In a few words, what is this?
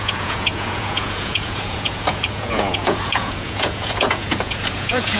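ticking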